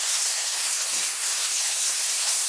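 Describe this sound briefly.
Small waterfall spilling down a rock face into a pool: a steady hiss and patter of falling water that jumps in level a few times.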